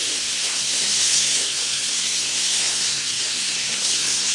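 Saxon IV K narrow-gauge steam locomotive letting off steam: a steady high-pitched hiss.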